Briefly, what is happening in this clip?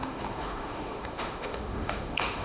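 Hard plastic parts of an action camera's waterproof housing and mounts being handled.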